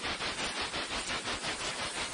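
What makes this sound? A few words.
white noise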